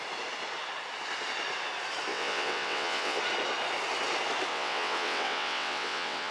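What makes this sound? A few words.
steam locomotive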